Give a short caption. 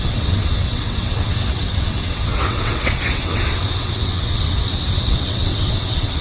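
Steady high-pitched chorus of insects singing.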